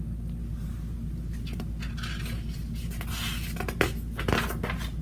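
Paper pages of a picture book being turned: rustling from about two seconds in, lasting some three seconds, with two sharp snaps of the page near the end of it. A steady low hum runs underneath.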